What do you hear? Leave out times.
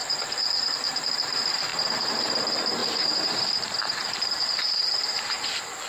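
Insects chirring steadily at a high pitch, with a few faint clicks.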